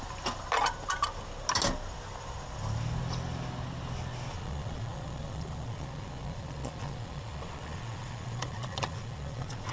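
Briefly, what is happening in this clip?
A few sharp clinks and knocks of small items being handled and sorted.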